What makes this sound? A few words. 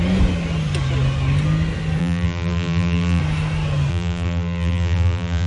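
truck engine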